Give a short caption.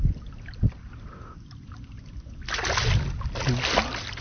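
Water sloshing and splashing against the hull of a small skiff, with a steady low rumble.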